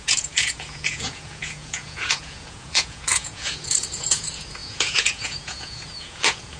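Small scattered clicks and taps from a leather business card holder being handled and folded back into a card stand, with one sharper click about two-thirds of the way through.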